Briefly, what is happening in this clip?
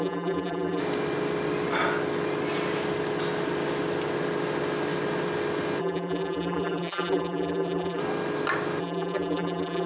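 A handful of sharp metallic clicks and taps, scattered irregularly, from screws and a hand tool against a new oil pump as it is fitted into an engine crankcase. A steady background hum runs underneath.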